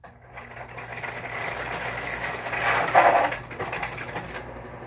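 Electric fan switched on: its motor hum comes in about a quarter second in, with louder rattling and clattering through the middle, then it settles into a steady hum.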